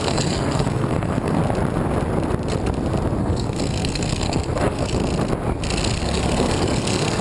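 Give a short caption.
Wind rushing over an onboard camera microphone on a moving Honda Forza big scooter, mixed with the scooter's engine and road noise.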